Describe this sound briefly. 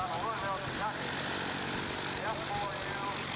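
B-25 Mitchell bomber's twin radial engines running steadily as it taxis past.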